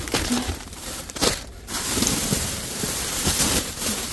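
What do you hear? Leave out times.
Plastic bags and plastic-wrapped meat packages crinkling and rustling as a hand digs through them.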